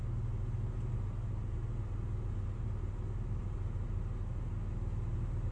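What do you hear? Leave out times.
A car idling and creeping forward at low speed, heard as a steady low rumble.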